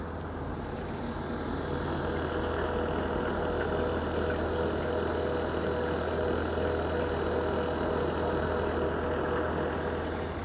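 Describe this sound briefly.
Reef aquarium pumps and water circulation running.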